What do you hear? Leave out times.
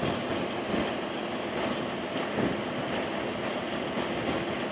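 Diesel semi-truck engine idling steadily, under a rushing noise that is probably wind.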